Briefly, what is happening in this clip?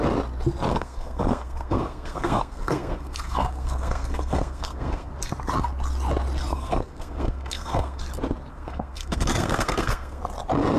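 A person biting and chewing a large chunk of soft white ice close to the microphone: dense crunching and crackling.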